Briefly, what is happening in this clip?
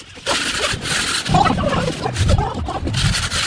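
Gloved hand scraping and smoothing damp sand-cement floor screed along the foot of a wall, in irregular rasping strokes, while an animal calls now and then in the background.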